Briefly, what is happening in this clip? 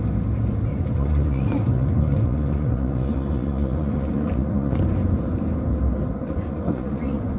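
Interior of a coach bus driving on an unpaved dirt road: a steady low engine and road rumble.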